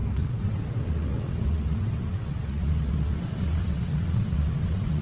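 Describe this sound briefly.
Steady low mechanical rumble.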